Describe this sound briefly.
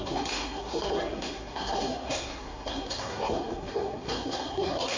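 Crompton Parkinson Tapti 36-inch ceiling fan running while wobbling on its downrod, its loose metal covers and fittings rattling and clinking irregularly. A low steady hum runs underneath.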